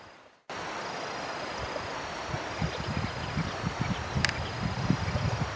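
Rural outdoor ambience: wind gusting against the microphone over a steady hiss, with a faint high chirring on and off. The sound drops out briefly near the start, and there is one sharp click about four seconds in.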